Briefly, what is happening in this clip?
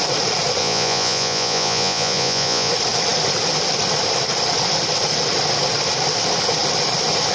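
Water rushing and splashing down a small cascade over rocks in a stream, a steady unbroken rush with a bright hiss.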